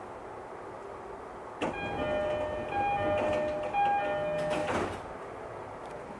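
Door chime of a JR East E231-series commuter train: a two-tone chime alternating for about three seconds, then the sliding doors thud shut near the end as the train gets ready to leave the station.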